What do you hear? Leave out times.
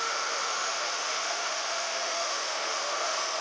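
Small motorboat running at speed: a steady, unbroken rush of engine noise and churning wake water, with a faint whine running through it.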